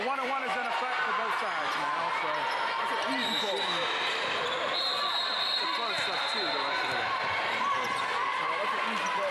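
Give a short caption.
Basketball being dribbled and bouncing on a hardwood gym floor during play, under a steady mass of overlapping voices from players and spectators in a large hall.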